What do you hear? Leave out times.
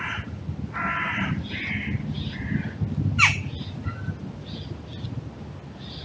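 Carrion crow cawing.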